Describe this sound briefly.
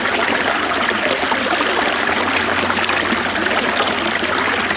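A small rocky stream splashing and gurgling steadily as it spills over a low step between boulders into a shallow pool.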